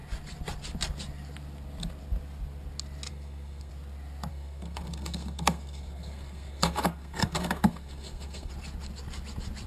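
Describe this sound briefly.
Irregular clicks, taps and light rattles of a hand tool and screws against a Stihl 026 chainsaw's plastic housing as the handlebar tube is screwed on.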